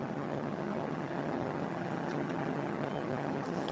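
Steady background noise, an even hiss with a faint low hum, broken only by a few faint ticks.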